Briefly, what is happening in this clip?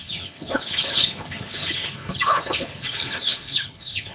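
Chickens clucking and calling.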